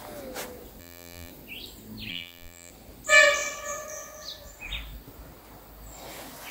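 Footsteps through grass on a hillside, with scattered short bird chirps. About halfway through, one louder steady-pitched call rings out and fades over about a second.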